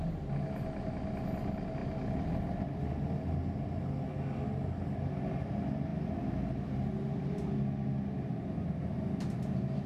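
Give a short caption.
Mercedes-Benz Citaro O530 bus's OM906hLA six-cylinder turbo diesel with ZF 5HP502 automatic gearbox running under way, heard from inside the cabin; the engine note rises and falls as the bus pulls along.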